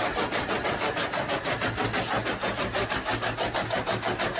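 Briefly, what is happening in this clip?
Electric chaff cutter chopping green fodder stalks.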